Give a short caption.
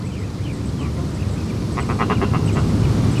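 Metal swing chains creaking as an empty swing sways.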